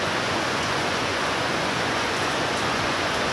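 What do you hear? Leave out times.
Torrential thunderstorm rain pouring down in a loud, steady hiss.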